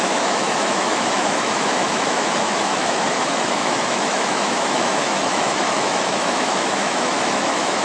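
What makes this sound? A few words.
waterfall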